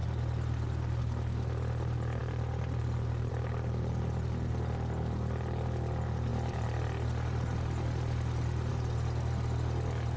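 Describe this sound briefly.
Cessna 172's piston engine and propeller running steadily, heard from inside the cabin as a few strong low tones.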